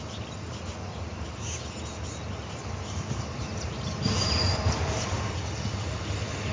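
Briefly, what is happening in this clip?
Insects calling in one steady high tone.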